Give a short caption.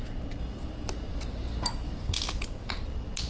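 Scattered light clicks and clacks of a handheld hex driver and small plastic parts being handled as screws are backed out of an RC crawler's plastic transfer case.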